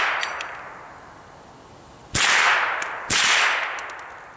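Marlin Model 60 semi-automatic .22 LR rifle firing twice, about a second apart, each sharp crack trailing off in a long echo. The echo of a shot fired just before also dies away at the start.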